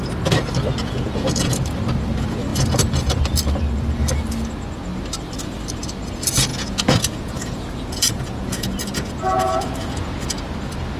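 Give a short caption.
Glass chandelier panels clinking and tapping against a thin metal wire frame as they are fitted into it.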